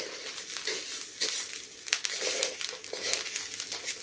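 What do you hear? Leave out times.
Wooden spatula scraping and stirring through a wok of hot salt and turning corn cobs in it: a gritty rustle and scrape of salt grains against the pan in irregular strokes.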